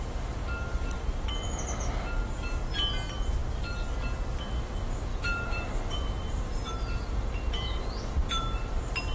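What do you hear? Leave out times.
Wind chimes ringing faintly: irregular, scattered tinkling notes at several different pitches, each fading away, over a low steady background rumble.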